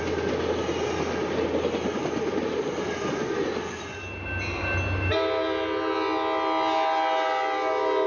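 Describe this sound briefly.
Altamont Corridor Express commuter trains passing: a diesel locomotive's multi-tone air horn sounds several times, two of them long blasts. Between the blasts the locomotive's engine hums and the wheels of bilevel passenger cars clatter over the rails.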